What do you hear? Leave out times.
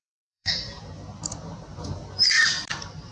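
Long-tailed macaque screaming in distress: shrill, high-pitched shrieks, several in quick succession.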